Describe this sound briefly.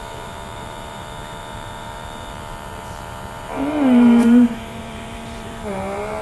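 Handheld pore vacuum (blackhead suction device) running with a steady electric hum while its suction tip is pressed to the skin of the nose.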